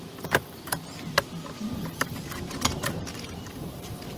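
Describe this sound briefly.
Rustling and handling of camouflage fabric gear pouches on a metal-mesh table, with scattered sharp clicks and knocks as they are picked up and set down.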